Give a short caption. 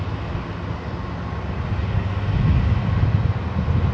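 Freightliner Class 70 diesel locomotive's GE PowerHaul V16 engine running as it hauls a container train slowly past, growing steadily louder as it nears.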